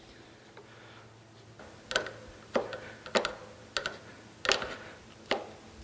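A hand wrench working new steel socket cap screws into the gearbox case of a surface grinder: about six sharp metallic clicks, under a second apart, starting about one and a half seconds in.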